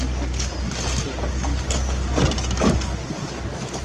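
Rear door of a black Mercedes-Benz S-Class saloon being pulled shut with a solid thump about three seconds in. A low, steady hum sits underneath, with a crowd's commotion around the car.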